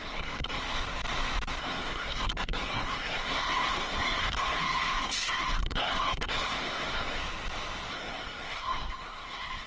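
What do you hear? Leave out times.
Jet ski engine running at speed over choppy water, mixed with rushing water and spray.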